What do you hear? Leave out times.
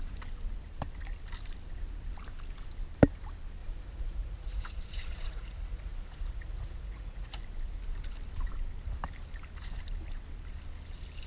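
Kayak paddling: paddle blades dipping and pulling through the water with splashing and dripping, and water lapping at the hull.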